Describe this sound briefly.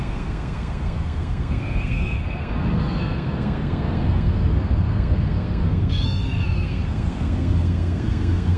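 Kitten meowing.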